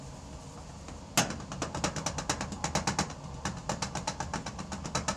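Lidded stack of 80- and 325-mesh metal test sieves being shaken by hand to sift powder: a sharp knock about a second in, then rapid rattling knocks, about five a second.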